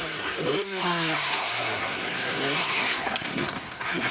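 Motocross dirt bike engine revving on a track: its pitch slides down, jumps up and falls again about a second in, then rises and falls several times as the throttle is worked.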